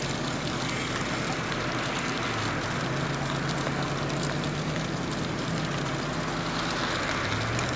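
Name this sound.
locomotive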